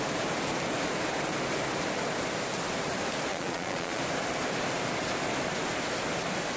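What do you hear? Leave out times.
Heavy rain falling steadily on the roof, leaves and paving, with water pouring off the roof edge.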